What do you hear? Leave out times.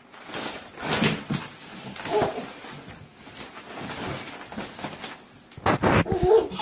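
Soft rustling and light bumps in a small, echoey room.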